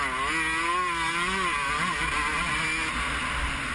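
Motocross dirt bike engine revving under throttle, heard from a camera mounted on the bike. The pitch climbs and wavers as the throttle is worked, drops about two seconds in, then runs lower and steadier.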